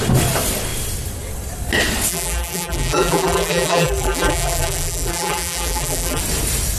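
Steel frying pan handled and set down on a gas stove's metal grate: a few scattered metal knocks and clinks, with a sharp one about one and a half seconds in and a quick run of them about a second later.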